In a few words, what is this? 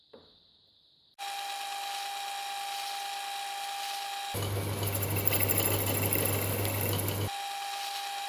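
lathe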